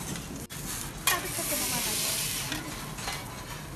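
Food sizzling on a steel teppanyaki griddle. About a second in, the sizzle suddenly grows loud, holds for a second or so, then eases off.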